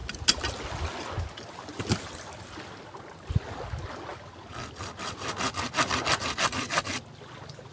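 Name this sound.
hand saw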